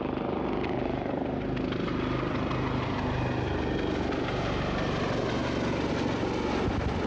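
Two AW159 Wildcat helicopters flying past low, with the steady beat of their main rotors and the whine of their twin turboshaft engines. The rotor beat grows heavier near the end as one comes closer.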